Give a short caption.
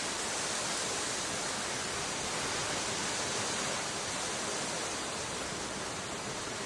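Strong wind over an open mountainside: a steady rushing noise with a low rumble of gusts on the microphone.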